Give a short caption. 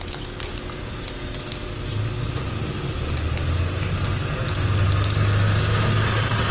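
Barber's scissors snipping hair over a comb, in irregular runs of small quick clicks.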